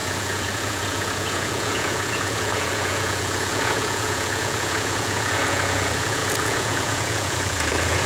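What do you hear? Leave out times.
Toyota Land Cruiser 80 series engine running at low revs as the 4x4 crawls over a rough dirt track, slowly growing louder as it comes closer.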